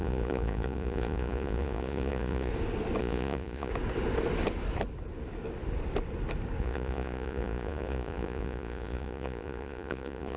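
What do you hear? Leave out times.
Wind rush and rolling road noise from a recumbent trike under way, with a few sharp knocks from the wheels or frame over bumps.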